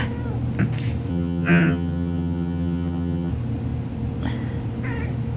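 A domestic cat gives a short, hoarse meow about two seconds in, with fainter cat sounds near the start and about five seconds in, over a steady low hum. The meow is the kind the owner calls a broken meower.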